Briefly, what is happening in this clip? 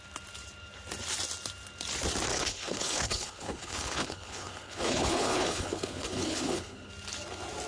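Traxxas TRX-6 RC crawler driving through brush: its electric motor and gears whine while leaves and twigs scrape and crackle against the body.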